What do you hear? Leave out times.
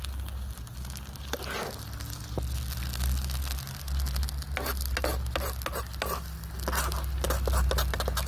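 A pot of coconut-milk rundown sauce sizzling and bubbling over an outdoor cooking fire.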